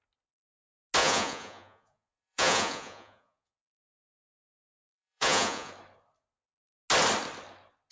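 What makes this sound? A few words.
pistol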